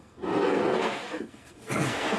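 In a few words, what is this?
toy castle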